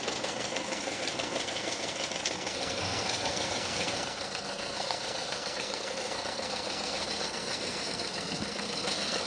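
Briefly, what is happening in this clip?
Case 580 Construction King tractor-loader's engine running at idle, steady throughout.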